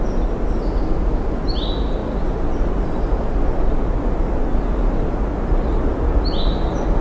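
Steady outdoor background noise with a low rumble, over which a small bird gives a few short, high chirps, the clearest about one and a half seconds in and again near the end.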